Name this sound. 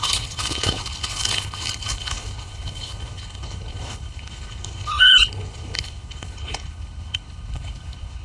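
dry leaves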